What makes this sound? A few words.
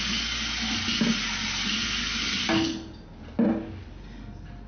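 water tap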